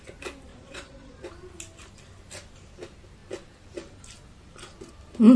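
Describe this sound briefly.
Close-up eating sounds: wet chewing with frequent small mouth clicks and lip smacks.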